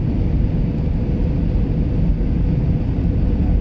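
Steady rumble of jet airliner cabin noise, engines and rushing air heard from a window seat during the descent to land, with a faint steady hum riding on it.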